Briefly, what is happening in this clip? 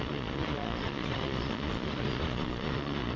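Steady wash of surf and wind on the open water below a fishing pier, with a few faint short calls or distant voices scattered through it.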